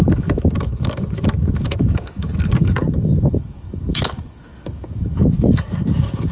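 A screwdriver clicking and scraping on the tail-light cluster's fixing nut, then fingers working the fixing loose: a run of small clicks and taps over a low rumble, with one sharper click about four seconds in.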